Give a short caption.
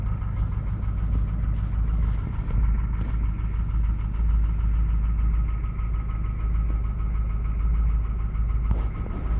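A steady warning tone sounds and stops.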